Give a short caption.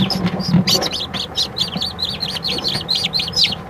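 Newly hatched chicks peeping in an incubator.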